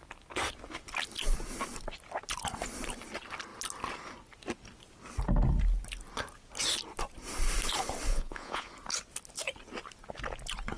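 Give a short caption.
Bear chewing and crunching food, irregular bites and crunches coming in short bouts with pauses between.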